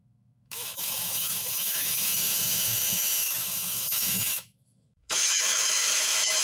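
Power drill with a long thin bit boring lengthwise through a carved wooden lure body, starting about half a second in and running in two spells of a few seconds with a short pause between, its pitch shifting as the speed changes.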